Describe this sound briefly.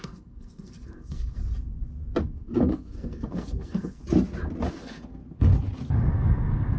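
Workbench handling noise: a black aluminium composite panel and an aluminium-angle frame being picked up and moved.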